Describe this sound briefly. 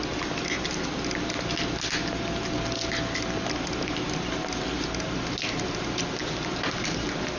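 Persian kitten chewing and crunching food, among scattered sharp clicks.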